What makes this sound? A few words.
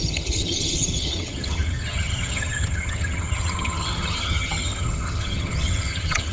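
outdoor ambience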